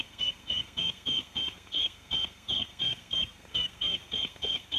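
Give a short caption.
Newly hatched duckling peeping over and over, each peep a short, high call that drops sharply in pitch. A few peeps come first.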